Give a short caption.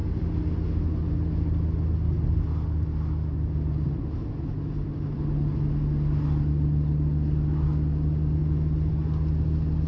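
Car engine running under throttle, its note shifting up and down a little as the accelerator pedal is pressed and eased, heard from inside the car.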